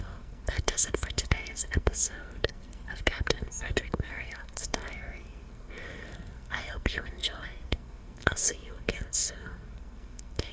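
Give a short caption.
A woman whispering close to the microphone, with many sharp mouth clicks among the words.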